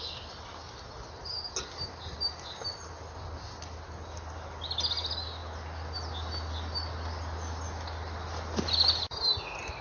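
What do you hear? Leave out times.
Small birds chirping and singing on and off throughout.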